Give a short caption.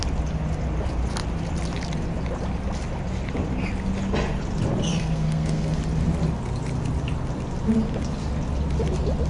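Young guinea pigs munching cabbage and cauliflower leaves: a fast, steady run of small crunching chews with leaves rustling, over a low steady hum.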